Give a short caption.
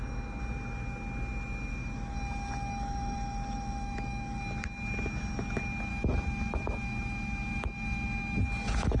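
Cabin climate-control blower fan running steadily with the ignition on and the engine off, a faint whine over the rush of air.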